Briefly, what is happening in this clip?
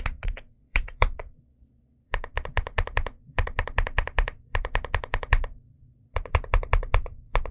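Stock Leobog Hi75 mechanical keyboard with Nimbus linear switches and double-shot PBT MDA-profile keycaps, typed on rapidly and without pause.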